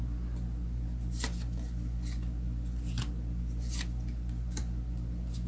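Magic: The Gathering trading cards being flipped through by hand, each card slid off the stack with a short, crisp swish about once a second, over a steady low hum.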